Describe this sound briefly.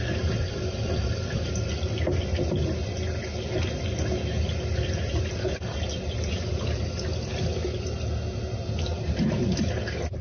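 Water running steadily from a tap into a sink.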